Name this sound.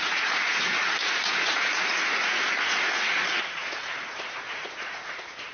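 audience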